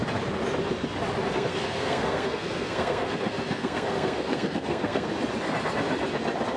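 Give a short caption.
Freight train's diesel locomotive air horn sounding a series of blasts, long, long, short, long, the usual grade-crossing signal.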